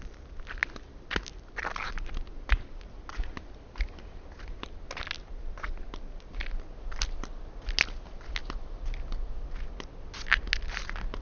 quarry, Marušići, Croatia - void voices - stony chambers of exploitation - steps
a walk on stony platform, filled with sharp-edged small stones